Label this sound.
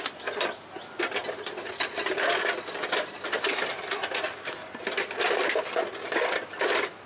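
plastic sheet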